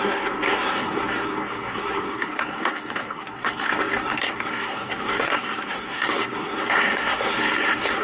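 Plastic bubble wrap crinkling and crackling as it is handled and unwrapped, with a few sharp snaps scattered through.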